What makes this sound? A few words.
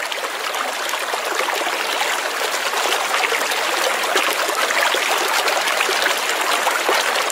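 water noise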